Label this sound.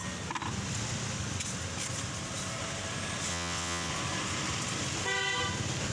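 traffic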